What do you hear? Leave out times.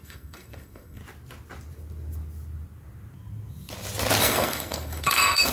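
A metal spoon stirring and scooping a thick wet paste.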